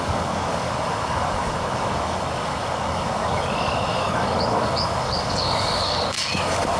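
Steady outdoor background noise. About three and a half seconds in, a run of short high chirps ends in a held high whistle. A sharp knock and two fainter ones follow a little before the end.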